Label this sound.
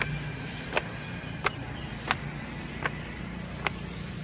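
footsteps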